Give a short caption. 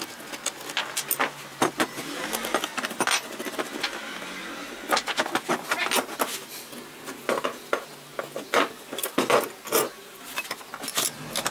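Small metal parts of a rusty bicycle caliper brake clicking and clinking as they are handled and taken apart.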